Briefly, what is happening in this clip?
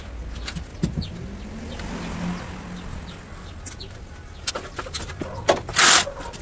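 Scattered small clicks and knocks of hand work at a truck cab's window opening over a low steady rumble.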